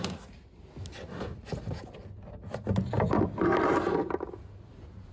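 Plastic rear cover of a Porsche 996 headlamp being unclipped and pulled off the housing: a series of plastic clicks and scrapes, loudest about three to four seconds in.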